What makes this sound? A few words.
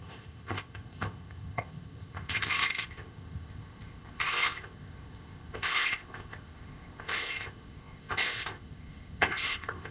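ratchet wrench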